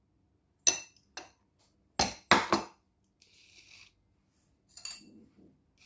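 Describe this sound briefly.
Metal cutlery clinking against a plate and tub: a few sharp clinks.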